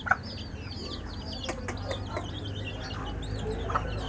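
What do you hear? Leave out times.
Chickens clucking, with many quick, high chirps throughout and a few sharp clicks.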